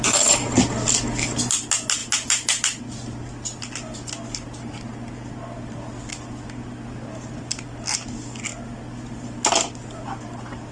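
Hard plastic toy pieces, a toy toothbrush and toy toothpaste tube, clicking and tapping as they are handled. About one and a half seconds in there is a quick run of about ten light clicks, then only sparse faint ticks, and a pair of sharper clicks near the end.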